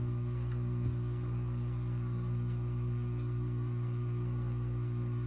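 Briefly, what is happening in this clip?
Aquarium sump pump humming steadily.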